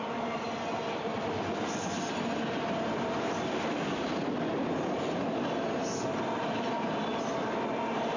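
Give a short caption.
Freight train cars, tall autorack cars, rolling past on steel wheels: a loud steady rumble with clicking from the wheels over the rail and a steady squealing tone from the wheels.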